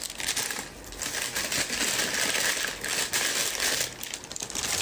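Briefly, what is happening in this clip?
Loud, close crinkling and crackling from a flaky jachnun pastry being handled and torn apart by hand right by the microphone.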